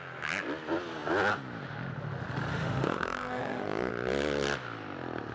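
Yamaha YZ450F four-stroke single-cylinder motocross bike revving hard, its engine note rising and falling as the rider works the throttle over jumps. Several short, harsh blasts ride on top of the engine.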